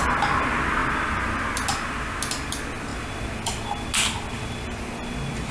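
Scattered clicks of a computer mouse and keyboard, about half a dozen of them, with the loudest about four seconds in, over a faint steady hiss.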